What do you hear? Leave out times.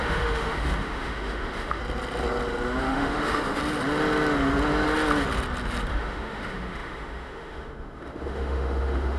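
Two-stroke Rotax kart engine at racing speed.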